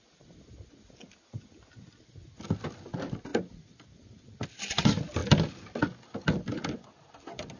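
Irregular knocks and rattles of fishing gear being handled in a small boat, loudest about halfway through and stopping shortly before the end.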